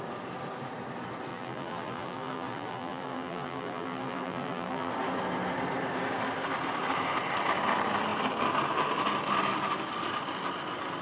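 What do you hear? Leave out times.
Tri-ang OO-gauge model trains running on the layout's track: a steady motor hum with wheels rattling over the rails, louder as a train of tank wagons passes close.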